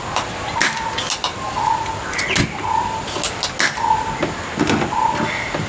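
Spring-loaded desoldering pump (solder sucker) clicking as it is cocked and fired to suck solder off the flyback transformer pins on a CRT TV circuit board. Three loud sharp snaps come among several lighter clicks.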